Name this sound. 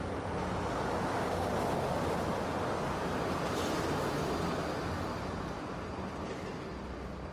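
traffic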